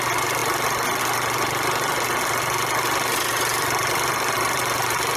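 Vintage film projector running: a steady mechanical whirr with a fast, even clatter over a low hum.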